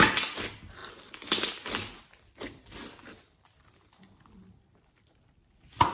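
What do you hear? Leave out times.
Hands squishing, stretching and pressing a lump of thick slime, making wet crackling and popping squelches.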